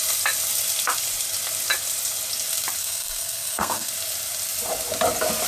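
Chopped onion and garlic frying in hot oil in a saucepan: a steady sizzling hiss with scattered sharp crackles and pops.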